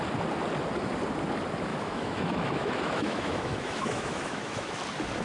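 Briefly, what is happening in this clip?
Creek water rushing over shallow rocky rapids around a packraft, steady throughout, with occasional paddle splashes.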